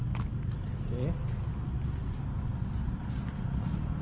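Steady low rumble of road traffic, with one sharp click about half a second in.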